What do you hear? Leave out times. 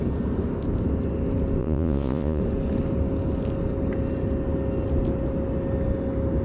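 An engine running steadily with an even low hum that holds one pitch, with a few faint clicks over it.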